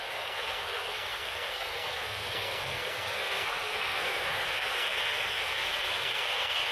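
Hornby Class 43 HST model train running on the layout's track: a steady rushing of the wheels and motor, growing gradually louder as it approaches.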